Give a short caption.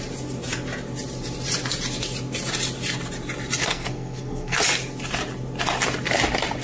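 Paper wrappers crinkling and rustling as sticks of butter are peeled and unwrapped, in short scattered bursts.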